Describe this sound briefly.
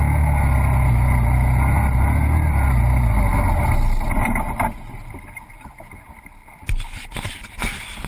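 1983 Honda ATC200E Big Red three-wheeler's single-cylinder four-stroke engine running as it pushes through deep floodwater.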